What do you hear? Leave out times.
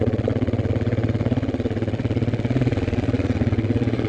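Small vehicle engine running steadily at low speed.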